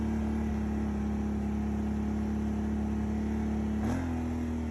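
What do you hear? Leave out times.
Can-Am Outlander 800 XMR ATV's V-twin engine running under load through mud and water, its note stepping up and down with the throttle, over the hiss of mud and water spraying against the machine.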